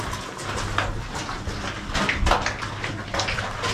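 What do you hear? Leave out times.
Irregular footsteps crunching over the rock and rubble floor of a mine tunnel.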